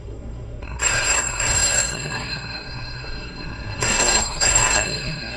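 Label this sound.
telephone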